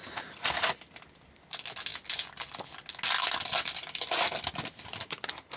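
The wrapper of a 2022-23 Upper Deck Extended Series hockey card pack is torn open by hand and crinkled in several uneven bursts. The loudest tearing comes about three to four and a half seconds in.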